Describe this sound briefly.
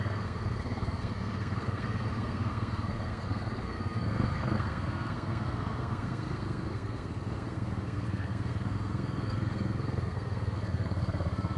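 ATV engine running steadily as the quad rides along a dirt trail, heard from on board the machine.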